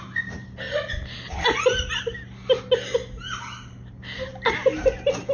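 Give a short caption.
Human laughter, coming in several bouts of short repeated chuckles with quieter gaps between.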